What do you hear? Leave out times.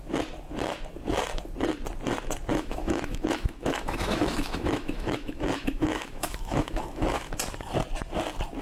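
Someone chewing and crunching matcha-dusted ice close to the microphone: a dense, unbroken run of crisp crackles and bites.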